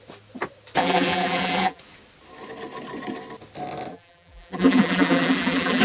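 Fine-toothed hand saw cutting through a small wooden pen blank in quick back-and-forth strokes, heard at the start and again from about four and a half seconds in. About a second in comes a brief loud hiss lasting about a second, followed by a quieter stretch.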